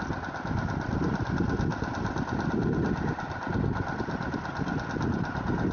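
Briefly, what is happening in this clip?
Kubota RT120 two-wheel walking tractor's single-cylinder diesel engine running.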